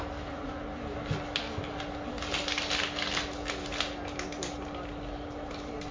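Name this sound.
electric kettle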